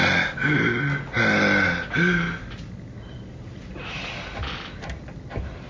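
A person's voice making four loud, drawn-out vocal sounds with wavering pitch over the first two and a half seconds, then much quieter with a few faint clicks.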